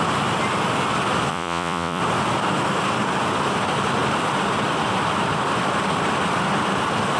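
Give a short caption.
Steady rushing outdoor background noise, like wind on the microphone, with no distinct calls or knocks.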